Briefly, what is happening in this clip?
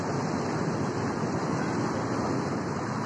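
Swollen, fast-flowing floodwater rushing over a low weir.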